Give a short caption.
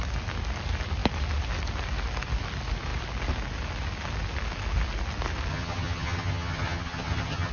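Steady rain falling, with many individual drops ticking close by.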